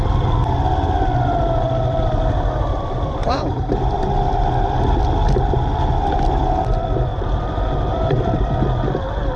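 Small motorbike engine running at low speed, its pitch drifting slowly with the throttle, over wind rumble on the microphone. Scattered small knocks come from the bumpy lane, and there is one brief rising squeak about three and a half seconds in.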